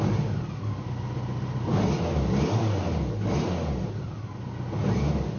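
BMW K1100 inline-four engine idling and being blipped on the throttle several times, revving up and dropping back to tick over each time.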